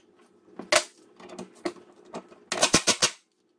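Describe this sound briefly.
Irregular clicks and clinks of hand tools and small metal parts being handled.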